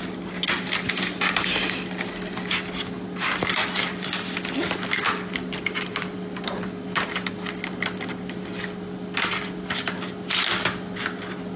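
Plastic pieces of a magnetic speed cube clicking and tapping as they are handled, fitted into the partly built cube and set down on the tabletop: scattered small clicks, with a short cluster of louder ones near the end.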